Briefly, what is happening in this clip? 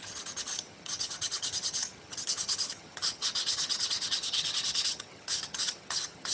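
A small, thin clear PVC piece being handled, with scattered light clicks and scrapes.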